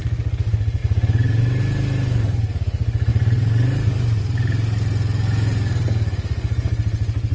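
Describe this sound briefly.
ATV (quad) engine running at low speed.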